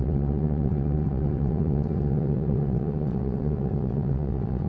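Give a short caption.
Holden Commodore SS V8 engine heard from inside the cabin at speed on a racetrack, its revs rising and falling as it pulls down the straights and eases off for corners, with steady road and tyre noise underneath.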